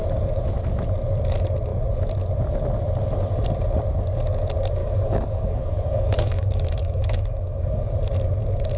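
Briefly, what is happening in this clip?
Wind buffeting the microphone over the steady tyre rumble of a bicycle rolling along a tarmac lane, with frequent small knocks and rattles as it goes over bumps in the road surface.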